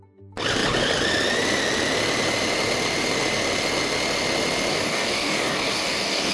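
Glen SA4043 Turbo electric mini chopper's 200 W motor switched on about half a second in, spinning the twin blade through a quartered tomato. It runs steadily and loudly with a high whine that climbs slightly in pitch as the tomato is puréed.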